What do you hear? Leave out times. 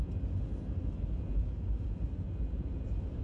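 Airbus A320 jet engines spooling up to takeoff thrust, heard inside the cabin: a steady hum.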